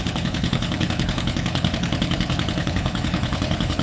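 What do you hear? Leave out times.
John Deere 720's two-cylinder engine pulling a weight-transfer sled under load, its exhaust beating steadily and growing louder as the tractor comes closer.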